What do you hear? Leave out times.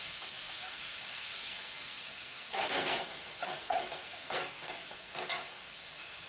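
Leeks frying in olive oil with a steady sizzle while a cooking utensil stirs them in a non-stick frying pan.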